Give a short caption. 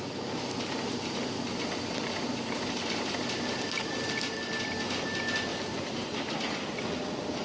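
Budapest line 2 tram running along its track.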